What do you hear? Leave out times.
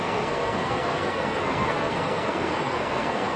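Rushing water of the Niagara River's rapids and small cascades: a steady hiss of moving water. Its loudness and tone shift abruptly a few times.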